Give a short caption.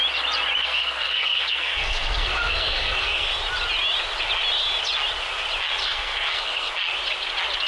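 Dense, steady chatter of many short, high-pitched bird calls, typical of a great cormorant nesting colony with nestlings calling.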